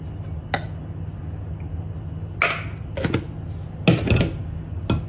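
Ghee melting and heating in a nonstick pan, giving off scattered sharp pops and clicks, the loudest about two and a half seconds in, over a low steady hum.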